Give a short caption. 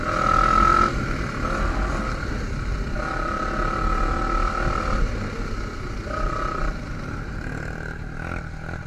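Dirt bike engine running under way on a grass trail, its pitch rising and falling with the throttle, heard from on the bike itself.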